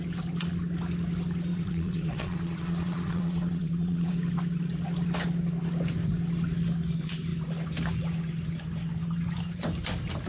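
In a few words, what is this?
trolling motor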